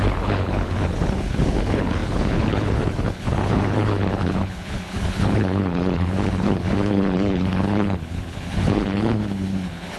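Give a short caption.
Multirotor drone's electric motors and propellers running steadily, heard from the camera it carries, with wind noise over the microphone.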